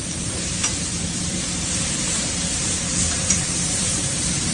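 Meat, cactus paddles and vegetable strips sizzling steadily on a hot flat-top griddle, with a low hum underneath. There is a light click of a metal spatula about half a second in.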